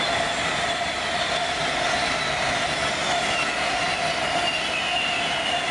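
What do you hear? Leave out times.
Virgin Trains Class 390 Pendolino electric train passing close by: a loud, steady rush of wheels on rail with a thin whine that drifts slightly lower as the carriages go by.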